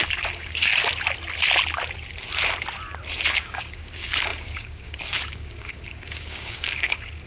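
Footsteps swishing through dry grass and low weeds, a rustle with each step about once a second, growing fainter and sparser near the end.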